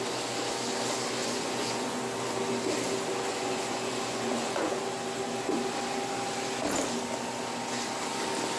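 Single-disc rotary floor machine running steadily, its motor humming as the pad scrubs a wet engineered hardwood floor to strip built-up Orange Glo polish. A few short knocks, the sharpest about six and a half seconds in.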